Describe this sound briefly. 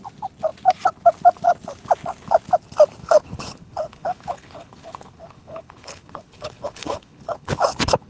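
Rabbit making short squeaks and clicks.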